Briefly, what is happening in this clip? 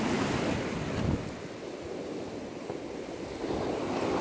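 Ocean surf breaking and washing on a sandy beach, with wind buffeting the microphone; the rushing noise comes in two surges.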